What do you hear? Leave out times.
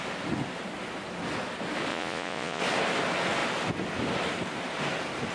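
Open sea washing and wind buffeting the microphone.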